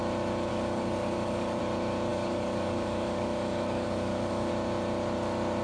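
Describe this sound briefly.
Haas VF-2 CNC vertical machining centre milling a part under flood coolant: the spindle and cutter give a steady multi-toned running sound over the hiss of coolant spray.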